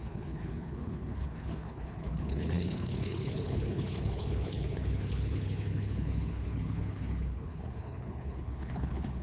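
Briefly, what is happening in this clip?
Diesel locomotive engine of an approaching CSX SD70MAC working up a grade.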